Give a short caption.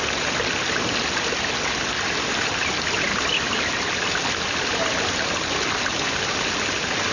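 Several water jets from carved stone dragon-head spouts pouring and splashing steadily into a lily pond.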